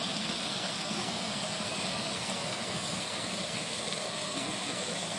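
Water pouring steadily from a spout in a stone water channel, a constant rushing.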